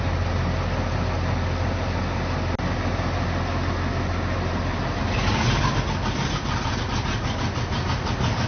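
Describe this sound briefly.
International Harvester 350 Utility tractor engine running just after a cold start, smoke pouring from its exhaust stack.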